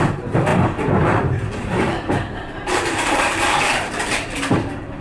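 Kitchen clatter of dishes and utensils being handled: a string of clinks and knocks, then a steadier noise lasting over a second about two and a half seconds in.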